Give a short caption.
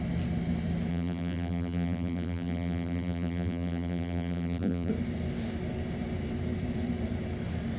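A steady low hum runs throughout.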